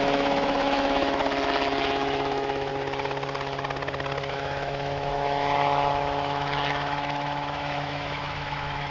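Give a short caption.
Rotorway-type two-seat kit helicopters flying low overhead and hovering: steady piston engine and rotor noise with a sustained drone, its pitch shifting a few times as the aircraft pass.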